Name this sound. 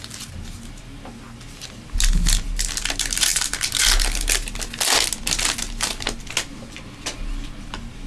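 card pack wrapper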